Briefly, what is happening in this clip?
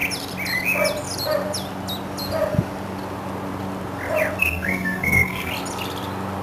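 CFL class 2200 double-deck electric multiple unit passing close by.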